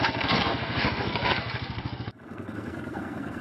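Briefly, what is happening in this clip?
Quad (ATV) engines.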